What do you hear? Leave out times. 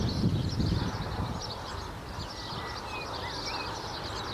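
Dense chorus of small songbirds chirping and twittering, with a few short whistled notes, over a low rumble that swells and fades a few times.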